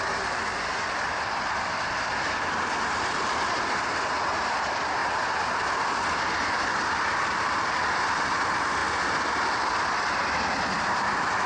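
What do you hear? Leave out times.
Airbus A320 airliner's jet engines on landing.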